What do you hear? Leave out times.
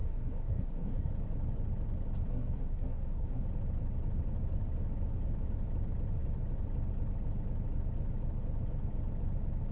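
Isuzu Gala III coach's 12PE1 V12 diesel engine running steadily as a low, even drone.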